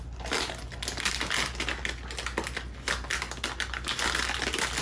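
A blind-box foil bag crinkling and crackling in irregular bursts as hands squeeze and pull it open.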